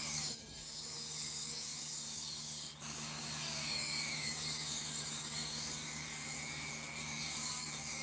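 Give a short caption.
Sharp clicks and taps of small diecast model-truck parts being handled and fitted.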